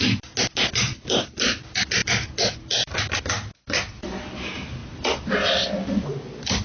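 Small magnetic balls clicking as they snap together and are set in place: a rapid series of sharp clicks, a few a second, with a brief pause about halfway through.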